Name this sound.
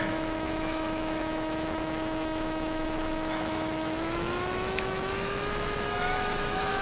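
model airplane motor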